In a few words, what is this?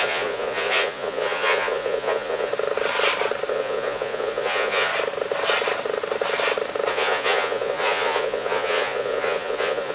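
marker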